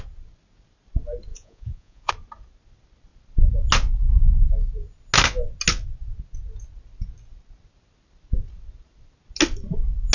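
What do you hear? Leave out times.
Plastic snap-fit clips of a laptop's palmrest top case popping loose one after another as it is pried off the base: about eight sharp snaps spread unevenly.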